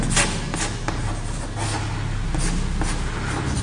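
Chalk on a chalkboard: a series of short, faint scratches and taps as small line strokes are drawn.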